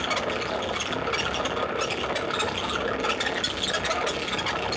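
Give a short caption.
Dense, droning noise soundscape from a stage performance's soundtrack.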